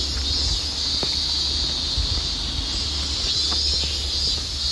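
A summer chorus of cicadas calling steadily in the forest, with a higher note pulsing about twice a second above it. Faint footsteps on a paved road tick now and then underneath.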